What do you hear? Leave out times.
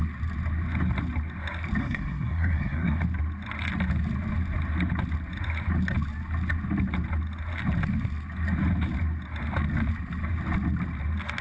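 Water rushing and splashing along the hull of a rowing double scull under way, picked up by a camera fixed to the boat, over a steady low rumble. The noise swells and eases in a regular rhythm with the rowing strokes.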